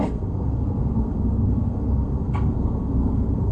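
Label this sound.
gasp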